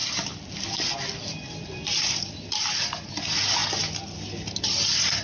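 Hands mixing masala- and oil-coated raw mango pieces in a steel bowl: a wet squelching and rustling that swells and fades with each stroke, with a few clicks of pieces against the metal.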